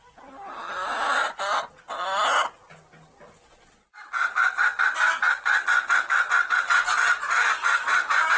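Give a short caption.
Chickens clucking in a rapid, unbroken run of repeated clucks.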